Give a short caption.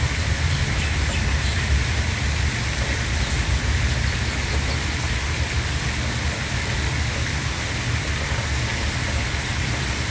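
Steady outdoor noise, with wind buffeting the microphone in an uneven low rumble.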